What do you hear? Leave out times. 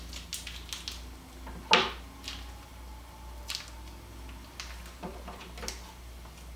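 Kitchen scissors snipping and working through the plastic wrapper of a tube of ground sausage.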